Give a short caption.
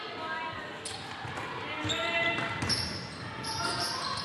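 Basketball play on a hardwood court in a large, echoing hall: the ball is dribbled and bounced in a series of sharp thuds, and sneakers squeak on the floor. Players call out to each other over it.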